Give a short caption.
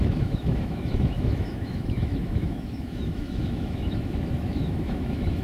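Strong gusty wind buffeting the microphone, a heavy uneven low rumble, with the faint steady whine of a distant airliner's engines on final approach beneath it.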